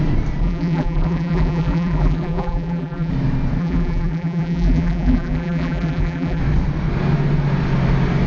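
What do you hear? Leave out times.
Dennis Lance single-decker bus's diesel engine heard from inside the saloon, pulling through its ZF gearbox, with the engine note rising and dropping several times. The body and interior fittings rattle throughout.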